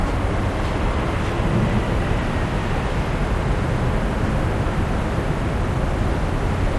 Ambient de ciutat Nocturn Rumble
Nocturn, ciutat, Rumble, Ambience, de